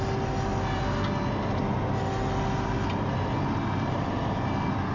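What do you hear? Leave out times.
ASV RT-40 compact track loader's diesel engine running steadily under load, heard from inside the cab, with a higher whine that comes and goes several times.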